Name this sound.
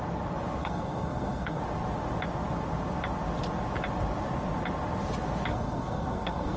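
turn signal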